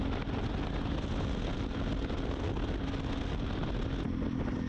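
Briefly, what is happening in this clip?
Motorcycle being ridden on the road, its engine running steadily under a loud, continuous rush of wind and road noise. The engine note bends up and down slightly a couple of times as the speed changes.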